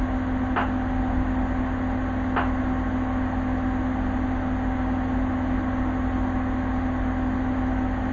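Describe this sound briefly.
Steady electrical hum with a constant low tone, the background noise of the recording setup.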